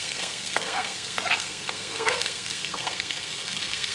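Chopped red onion frying in hot oil in a pan: a steady sizzle, stirred now and then.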